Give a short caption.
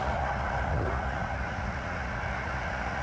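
Train running steadily along the track, heard from inside the front cab: a continuous rumble with a steady high hum over it and a few faint clicks from the wheels.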